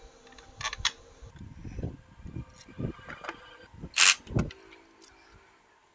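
Small steel bolts and parts clinking and rattling as they are handled, with scattered light clicks and one sharp, much louder clack about four seconds in.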